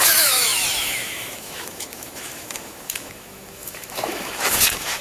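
Baitcasting reel spool spinning out on a cast: a whine that falls in pitch and fades over about a second and a half. A single sharp click about three seconds in, then brief rustling noises near the end.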